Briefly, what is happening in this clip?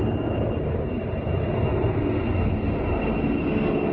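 Twin-engine jet airliner climbing out overhead at takeoff power.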